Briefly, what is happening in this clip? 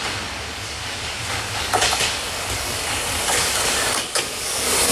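Siemens Desiro diesel multiple unit approaching and passing close by, its engine rumble growing louder as it nears, with wheels clicking over the rail joints and a brief high wheel squeal.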